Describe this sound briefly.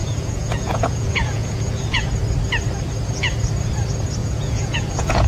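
Outdoor wetland ambience with birds calling: many short chirps and quick downward-sweeping whistles, over a steady high-pitched rapid trill and a low rumble.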